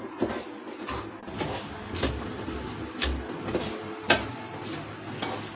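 Wooden spatula stirring a dry mixture of roasted ground coriander and chopped nuts in a nonstick pan, scraping and knocking against the pan every second or so.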